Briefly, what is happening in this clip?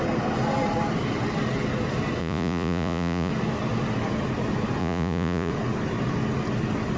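Fire engine's diesel engine running steadily at the fire scene, a continuous low drone.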